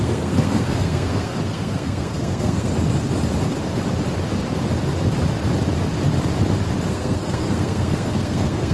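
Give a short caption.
Honda Forza scooter riding along: steady engine and road drone with wind noise on the microphone.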